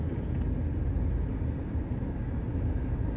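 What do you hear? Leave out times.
Car engine and road rumble heard from inside the cabin while driving slowly.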